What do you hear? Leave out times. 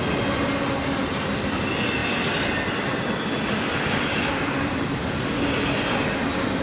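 Double-stack intermodal container train passing close by: steady rumble of railcars and wheels clacking over the rail joints.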